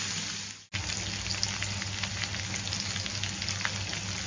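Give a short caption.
Freshwater eel pieces frying in hot oil in a steel wok, sizzling and crackling steadily.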